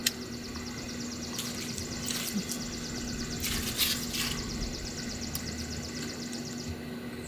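Soft rubbing and squishing as gloved hands work a brake caliper piston and its rubber dust seal back into the bore, with a few handling noises in the first half. Behind it runs a rapid, high ticking trill that stops about six and a half seconds in, and a short falling chirp comes near the end.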